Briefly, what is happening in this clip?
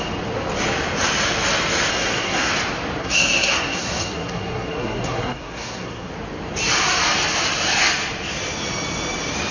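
Factory assembly-line noise.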